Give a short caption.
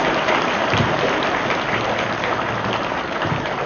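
Large crowd applauding steadily, many hands clapping together.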